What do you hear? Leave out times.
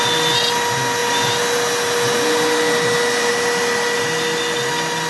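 CNC router milling a pocket in a hardwood cutting board.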